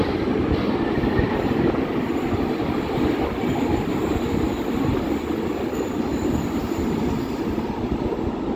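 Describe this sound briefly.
Berlin U-Bahn large-profile train rumbling steadily on the rails as it pulls out of an underground station and heads into the tunnel.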